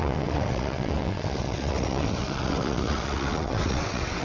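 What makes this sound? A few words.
airplane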